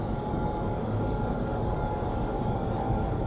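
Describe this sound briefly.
iFly vertical wind tunnel running at flying speed: a steady, loud rush of fan-driven air with a couple of constant whining tones, unchanged throughout.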